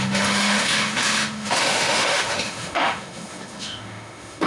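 A plastic bag rustling as chopped cassava leaves are shaken out of it into a pot, then a sharp clank of a pot lid about three seconds in and another knock near the end.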